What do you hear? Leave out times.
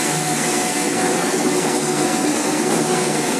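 DZ-1 radish washing machine running: its 200-watt electric motor spins two brush rollers under a water spray, making a steady whir with a constant hum and whine over the hiss of spraying water as daikon radishes are scrubbed.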